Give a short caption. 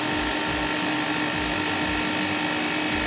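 NAVAC refrigerant recovery machine running in recovery mode, a steady mechanical hum with a whine, pulling the R-134a charge out of a small reach-in cooler.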